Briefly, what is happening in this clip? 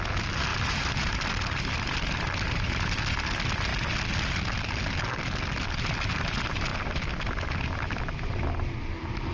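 Ford Focus RS's turbocharged 2.3-litre four-cylinder driven hard on track, heard from inside the cabin under a steady rush of wind and tyre noise. The engine pitch rises and falls as the car accelerates and slows for corners.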